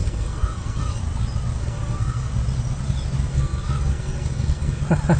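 Wind rumbling on the microphone, with a few faint whistled bird calls. About four and a half seconds in comes a quick run of sharp clicks.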